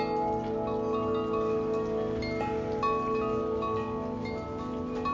Soundscapes > Urban
Wind Chime Symphony
The sound of dozens of wind chimes on a windy day outside the Northwest Nature Shop in Ashland, OR. This includes their set of giant chimes that are over 10 feet tall. This is purely the wind with no human intervention! One of my favorite sounds on the planet.
bells, chimes, echo, windchimes